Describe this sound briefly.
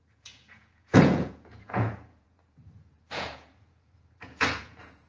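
Evergreen sprigs rustling and bumping as they are handled and pressed onto the arrangement's base, in about six short bursts.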